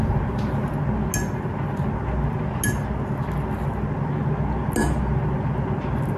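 Metal fork clinking against a bowl while eating noodles: about five sharp clinks a second or two apart, the loudest about five seconds in, over a low steady hum.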